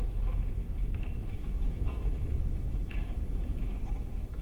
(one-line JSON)
{"title": "Metal Flagpole in a High Wind, Southwold, Suffolk, UK - Flagpole", "date": "2019-05-30 00:03:00", "description": "At midnight a strong wind is blowing from the left and I attach a single piezo contact mic to the tall metal pole.\nMixPre 3 with 2 x Sennheiser MKH 8020s in a windscreen wrapped with woolen scarves and 1 x inexpensive piezo contact element.", "latitude": "52.33", "longitude": "1.68", "altitude": "4", "timezone": "Europe/London"}